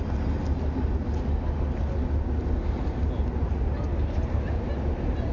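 Wind buffeting the microphone: a loud, steady low rumble with a fainter hiss above it.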